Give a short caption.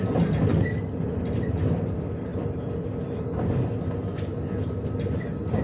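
Cabin sound of a MAZ-105 articulated city bus under way: a steady engine and drivetrain drone with a faint constant whine, the body rattling and creaking over the road.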